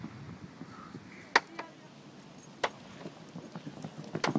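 Sharp knocks from jugger play: three single knocks about a second and a half apart, then a quick flurry of clacks near the end.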